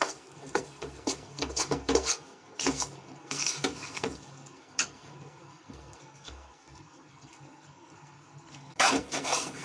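Metal spoon scraping and stirring besan roasting in ghee in a metal kadhai on a low flame, in quick irregular scrapes. The stirring pauses for a few seconds around the middle and starts again near the end.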